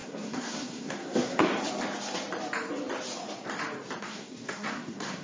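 Table tennis rally: the ball clicks off the bats and the table back and forth, at about two clicks a second.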